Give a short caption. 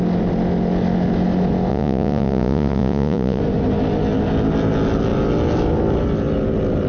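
Engine of a vehicle lapping a race track at speed, its pitch rising and falling with throttle and gear changes over steady wind and road noise.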